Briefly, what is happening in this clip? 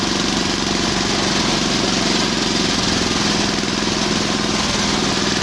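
Articulated mini tractor's engine running steadily under way at low road speed, heard close up from the driver's seat.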